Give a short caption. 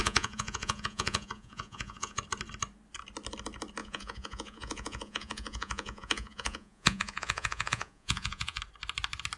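Typing on a Leopold FC750R tenkeyless mechanical keyboard with Superlube-lubed Cherry MX Red linear switches and PBT keycaps.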